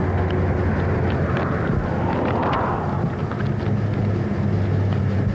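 A steady low engine hum with the whoosh of vehicles passing now and then, a few light clicks and rustles over it.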